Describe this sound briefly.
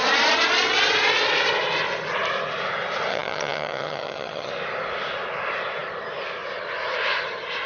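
Small jet turbine of a radio-controlled de Havilland Vampire model jet whining steadily as the plane flies around.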